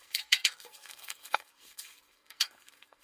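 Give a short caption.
Scattered light clicks, taps and rustles of anti-slip traction tape being handled and laid out on a steel motorcycle lift deck, with small objects clinking as they are set down.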